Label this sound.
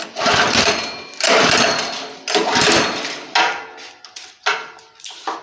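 pull starter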